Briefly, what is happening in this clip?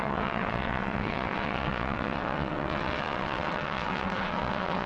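Race car engines heard at a distance around the circuit: several overlapping engine notes in a steady drone, each rising and falling in pitch as the cars accelerate and brake.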